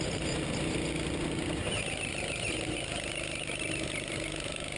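Go-kart engine running steadily at speed, heard from on board the kart, with a brighter, higher hiss joining for a few seconds in the middle.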